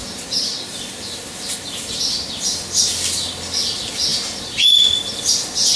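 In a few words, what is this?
bird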